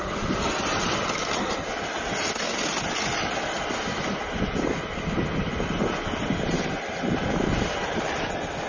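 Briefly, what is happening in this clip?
A 1/8-scale RC truck's drivetrain running as its plow blade pushes and scrapes through snow.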